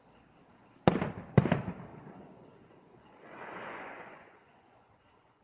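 Aerial firework shells bursting: two sharp bangs about half a second apart, each trailing off in an echo, then a softer rushing hiss for about a second midway through.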